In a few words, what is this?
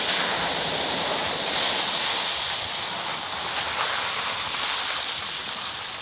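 car tyres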